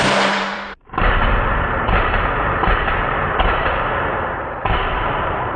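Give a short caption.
Full-auto burst from a TAG TG92 CO2 blowback BB pistol, a PT92 replica.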